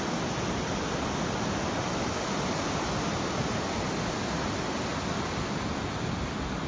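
Steady wash of ocean surf breaking on a sandy beach, with wind rumbling on the microphone.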